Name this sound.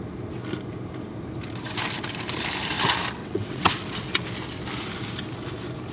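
paper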